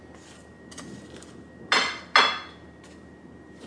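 Two sharp clinks of kitchenware about one and a half seconds in, half a second apart, each ringing briefly.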